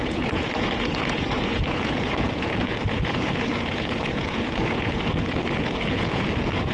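Mountain bike tyres rolling fast over a gravel track: a steady crunching crackle with many small clicks of loose stones.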